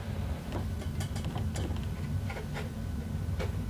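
Light, irregular clicks and taps of fingers gripping and twisting the metal hatch fastener on a Proboat Jetstream RC jetboat's hull, over a low steady hum.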